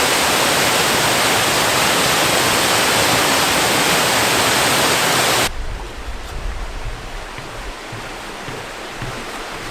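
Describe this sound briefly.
Waterfall rushing, a dense steady roar of falling water.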